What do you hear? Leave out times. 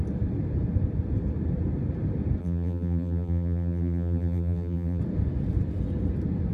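Steady low rumble of an Airbus A321's jet engines and airflow, heard inside the passenger cabin while the airliner descends on approach to land.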